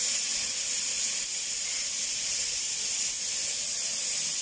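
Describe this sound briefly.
Oxy-acetylene cutting torch hissing steadily as its oxygen jet cuts through a steel pipe.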